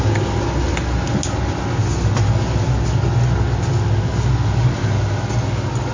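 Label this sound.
hum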